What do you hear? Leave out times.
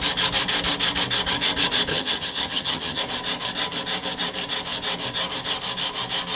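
Hand sanding with rapid back-and-forth scraping strokes.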